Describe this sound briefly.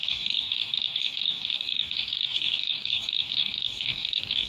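Chorus of frogs calling.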